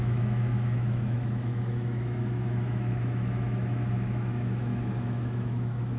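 Steady low mechanical hum that holds one pitch and level, with no other events.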